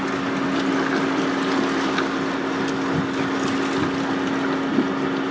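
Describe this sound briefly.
Steady hum of the boat's motor with water rushing and splashing along the hull of the moving catamaran.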